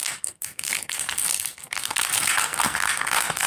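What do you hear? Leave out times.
A KitKat bar's plastic wrapper crinkling and crackling in the hands and being torn open, in long runs of dense crackle broken by short pauses. It starts after a few faint clicks.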